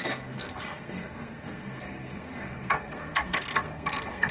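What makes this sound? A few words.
ratchet wrench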